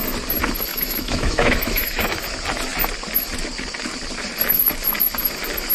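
Mountain bike rolling down a rocky trail: tyres crunching over stones, with irregular knocks and rattles from the bike and a steady hiss underneath.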